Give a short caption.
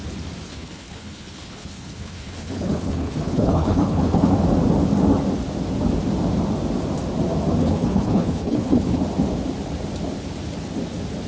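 Steady rain falling through trees, with thunder rolling.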